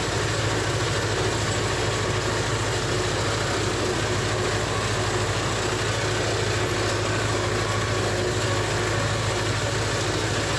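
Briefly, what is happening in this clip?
Belarus MTZ-50 tractor's four-cylinder diesel engine running steadily at an even speed, heard from inside the cab while it works a ZTR-165 rotary mower. The level holds constant with a strong low hum and no change throughout.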